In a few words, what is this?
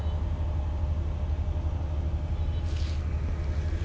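motor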